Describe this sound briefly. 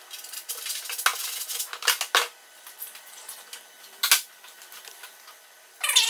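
Irregular clicks, knocks and short bursts of plastic-and-metal clatter as the fairing panels and their fasteners are taken off a crashed race bike.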